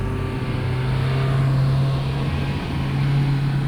馬武督, Mawudu, Guanxi Township - Evening in the mountains
Evening in the mountains, Cicadas and birds
Hsinchu County, Taiwan, August 2017